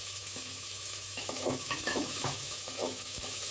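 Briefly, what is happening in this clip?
Onions and a bay leaf sizzling steadily in hot oil in an aluminium pot, while a steel slotted ladle stirs them, scraping and clinking against the pot in short bursts.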